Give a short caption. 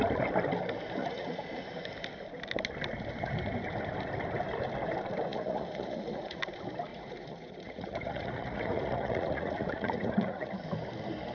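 Scuba regulator breathing underwater.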